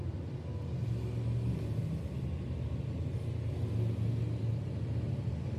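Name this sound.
monster truck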